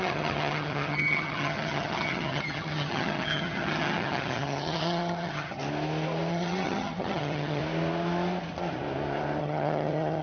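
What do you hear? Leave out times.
Mitsubishi Lancer Evolution rally car's turbocharged four-cylinder engine revving hard as it drives past, its pitch climbing and dropping several times with gear changes and throttle lifts.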